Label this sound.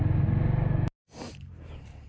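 dirt bike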